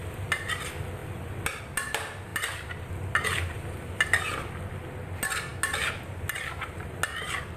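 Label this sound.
wok stirring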